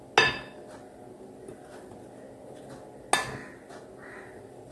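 A metal spoon clinks twice against a glass mixing bowl while stirring dry flour, each clink ringing briefly; the first comes about half a second in, the second about three seconds later.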